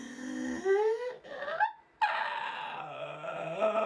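A man's wordless vocalising: a drawn-out voice rising in pitch, cut off about two seconds in, then a rough, hissy vocal sound.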